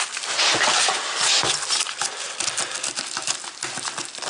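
Handling noise of unpacking: plastic packaging and air-cushion film rustling and crinkling as a nylon tool pouch is lifted out of a cardboard box. Scattered small clicks, with a soft knock about one and a half seconds in.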